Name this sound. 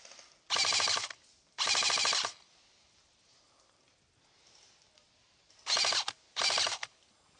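airsoft gun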